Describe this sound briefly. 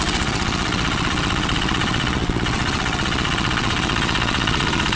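Kubota NS80 diesel engine of an irrigation water pump running steadily.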